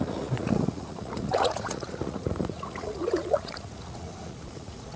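Water sloshing and splashing irregularly against the side of an inflatable raft, busiest in the first two seconds and again around three seconds in, then settling to a low wash.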